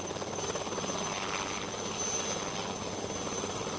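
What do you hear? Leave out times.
Light turbine helicopter flying close by: a steady high turbine whine over the rotor and engine noise.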